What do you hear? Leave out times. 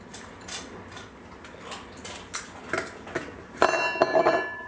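Metal parts of a Schlage BE365 keypad deadbolt clicking and clinking as the lock's outside assembly is pulled apart by hand.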